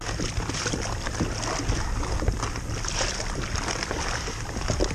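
Wind on an action-camera microphone and choppy water slapping against a plastic kayak's hull, with many small ticks and a sharper knock near the end.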